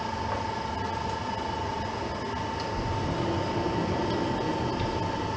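Metal lathe running steadily, a constant mechanical hum with a steady whine.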